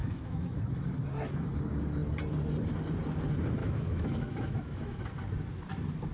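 Open-bench electric streetcar of the Baltimore Traction Company rolling past close by on the track. A steady low running noise with scattered clicks from the wheels crossing rail joints and the switch is loudest about three to four seconds in.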